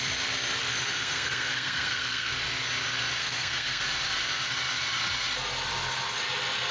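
A power tool steadily cutting through exhaust pipe, cutting out the secondary catalytic converters under the car.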